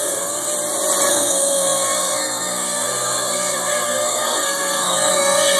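Custom V-tail quadcopter/tricopter hybrid in flight: its four electric motors and propellers (two 11-inch props up front, two three-bladed 7-inch props on the rear V-mount) give a steady whine over a hiss.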